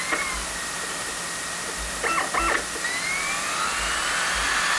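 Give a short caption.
Laptop DVD drive spinning up and seeking while it reads a boot disc: faint clicks and whines that glide up and down in pitch.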